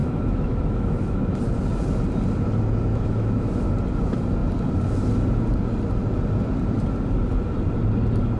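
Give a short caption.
Car driving along a highway, steady engine and tyre noise heard from inside the cabin, with a thin steady hum above it.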